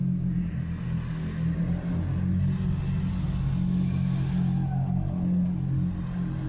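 Turbocharged engine of a Nissan Navara NP300 pickup running steadily under light throttle while driving, with the stock turbo's blow-off whoosh and hiss swelling and fading above the engine note.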